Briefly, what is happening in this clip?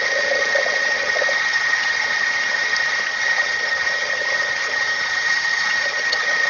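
Underwater ambient noise heard through an underwater camera: a steady high whine over a fluctuating low rush.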